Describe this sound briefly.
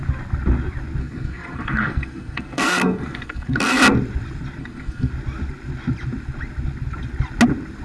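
Water rushing along the hull of a Farr 280 racing sailboat driving hard under sail, with wind buffeting the microphone.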